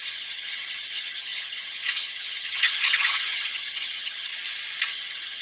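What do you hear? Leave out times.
Felt-tip marker pens scratching over paper in short strokes, a faint high hiss.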